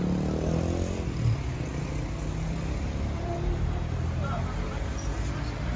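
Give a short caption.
A motor vehicle's engine running at idle.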